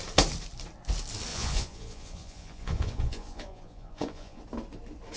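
Plastic shrink-wrap on a trading card hobby box crinkling and rustling as the box is unwrapped and handled, with a few light knocks of the box being moved.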